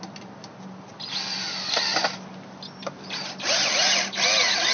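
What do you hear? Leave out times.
Cordless drill run in several bursts into a wooden block on a plywood board. Its motor whine climbs in pitch as each burst starts and drops as it stops.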